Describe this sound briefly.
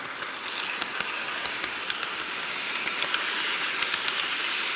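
HO scale Santa Fe diesel model train running on its track: the locomotive's small electric motor whirring and the freight cars' wheels rolling and clicking over the rail joints.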